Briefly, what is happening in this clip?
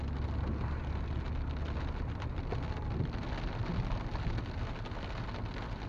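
Rain falling on a car's roof and windshield, heard from inside the moving car, with a steady low hum of engine and tyres on the wet road beneath.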